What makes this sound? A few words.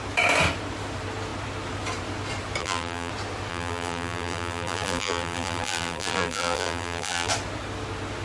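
dishes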